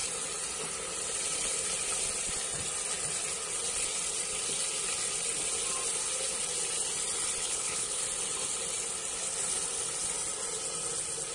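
Chopped tomatoes and onions sizzling in hot oil, a steady, even high hiss of frying.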